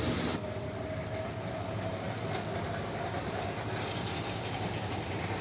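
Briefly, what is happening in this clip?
Heavy diesel fuel tanker trucks running on the road: a steady engine and road rumble.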